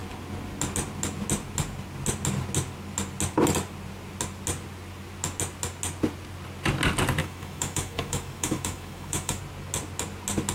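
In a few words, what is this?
computer mouse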